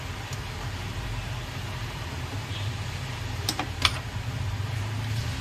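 A steady low hum, with two sharp clicks about three and a half seconds in, a third of a second apart.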